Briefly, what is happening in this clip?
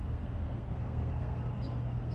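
Freight train rolling through the yard.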